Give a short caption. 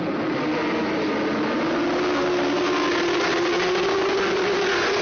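A pack of racing superbikes firing up and accelerating away from a standing Le Mans-style start.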